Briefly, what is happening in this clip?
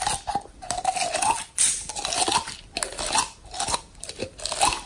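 Sticky glossy slime squelching, crackling and clicking as it is squeezed out of a glass bottle and worked by hand.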